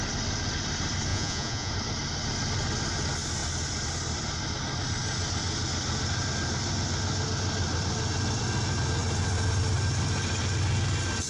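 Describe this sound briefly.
Diesel-electric freight locomotives rumbling past, the engine drone slowly growing louder, with steel wheels rolling on the rails.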